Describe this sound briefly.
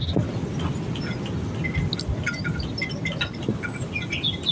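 Chickens in a run clucking.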